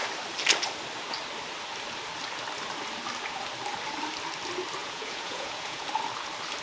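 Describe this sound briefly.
Steady rush of a forest stream.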